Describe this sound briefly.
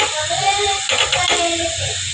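Steel spoon scraping and tapping against the rim of an iron pan as a rice-batter roti cooks, a series of scattered metallic clicks and scrapes, with faint voices in the background.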